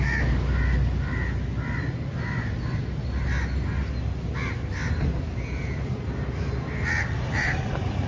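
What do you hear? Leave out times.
Crows cawing over and over.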